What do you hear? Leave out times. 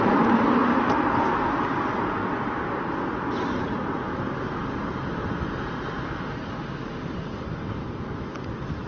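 Road traffic noise.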